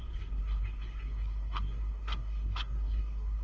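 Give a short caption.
Birds calling and chirping.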